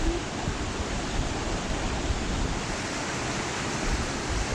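Waterfall: a loud, steady rush of falling water, heard close up.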